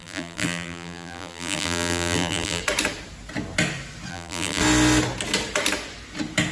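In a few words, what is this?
sewing machine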